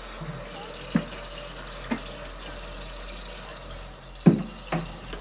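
Kitchen tap running steadily into a sink, with five short knocks against it, the loudest about four seconds in.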